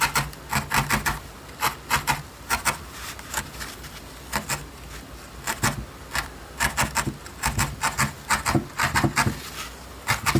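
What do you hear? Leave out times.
Felting needle stabbing again and again through wool roving into a foam felting pad, a fast run of short scratchy pokes, as wool hair is felted onto a doll's head.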